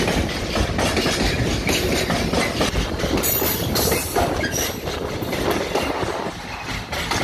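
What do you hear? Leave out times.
Long container freight train rolling past close by, its wagon wheels clacking steadily over the rail joints.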